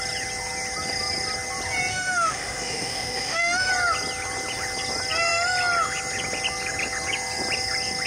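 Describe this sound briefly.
Outdoor forest ambience.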